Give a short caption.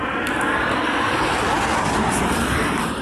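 A vehicle passing on the road.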